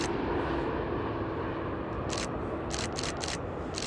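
Jet engines of a Virgin Atlantic twin-engine wide-body airliner on final approach, a steady rumble with a low hum that fades slightly as the aircraft passes. Short camera shutter clicks sound over it, one early and a quick run of them in the second half.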